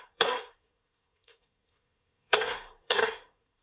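Ball-peen hammer striking a steel punch on a steel bench block, working the knife's metal guard: four sharp metallic blows, each with a short ring. Two come right at the start, then a faint click, then two more near the end.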